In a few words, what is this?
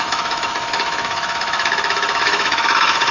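wood lathe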